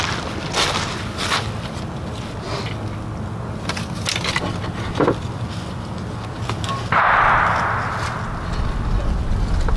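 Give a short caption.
A tow strap being handled and hooked up by hand.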